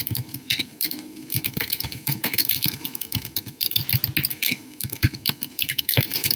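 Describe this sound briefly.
Typing on a computer keyboard: quick, irregular runs of key clicks with a couple of short breaks.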